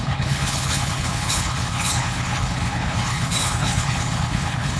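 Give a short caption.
GE diesel locomotives working at full throttle, a steady deep engine drone, as distributed power shoves a heavy coal train up a grade.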